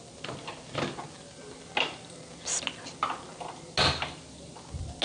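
A few separate clicks and light knocks at irregular intervals, the loudest about four seconds in: a kitchen stove being switched on, with utensils handled beside it.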